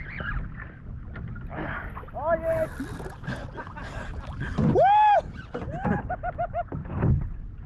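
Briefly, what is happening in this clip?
Water sloshing around a fishing kayak.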